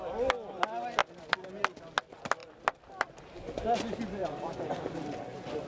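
A horse's shod hooves on pavement as the horse is walked, a steady clip-clop of about three sharp steps a second, with people talking in the background.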